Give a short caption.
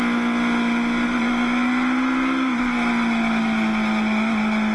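Motorcycle engine heard from a camera on the bike, running at a fairly steady note that eases and rises gently for most of the time.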